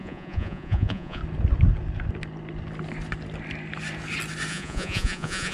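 Fishing rod and reel being handled: a rustling hiss with many fine ticks from about four seconds in. Under it, wind rumbles on the microphone and a steady low hum runs throughout.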